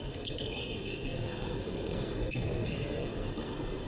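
Badminton rally: sharp racket-on-shuttlecock hits, a few about half a second to half a second in and the loudest about two and a half seconds in, with shoes squeaking on the court floor.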